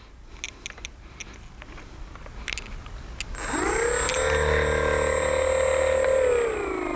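Brushless outrunner motor (BL-2217/9) of an electric RC flying wing spinning up with its propeller about halfway through, rising quickly to a steady whine. Near the end it drops to a lower steady pitch. A few light handling clicks come before it.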